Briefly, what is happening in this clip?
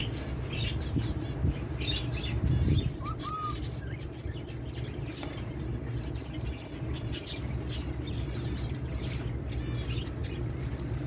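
Caged cockatiels fluttering their wings against a wire cage, with many short high chirps from the aviary birds and scattered light knocks. A steady low hum runs underneath.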